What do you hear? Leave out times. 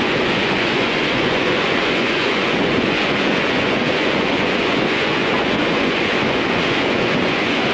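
Steam-hauled passenger train running at steady speed, heard from a coach window: a continuous rush of wheels on rail and passing air, unchanging in level.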